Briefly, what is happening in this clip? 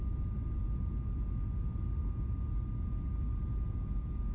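Airliner cabin noise during the descent to land: a steady low rumble of engines and airflow with a thin, constant whine over it.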